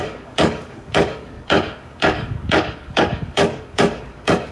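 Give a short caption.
Paintless dent repair tool tapping on the dented front fender body line of a Tesla Model 3: three light taps, a short pause.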